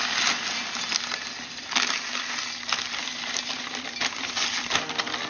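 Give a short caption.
Dry crumbly food poured from a plastic bag into a tall glass canister: a steady rattle and patter of small pieces hitting the glass and each other, with the plastic bag crinkling.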